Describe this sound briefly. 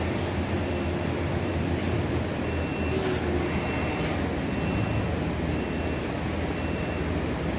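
HP-200FA six-colour pad printing machine running with a steady mechanical hum and noise.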